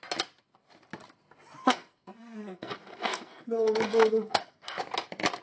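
Small metal tins knocking and clinking against each other and against a plastic refrigerator door shelf as they are picked up and moved by hand: a series of sharp knocks, the loudest about one and a half seconds in.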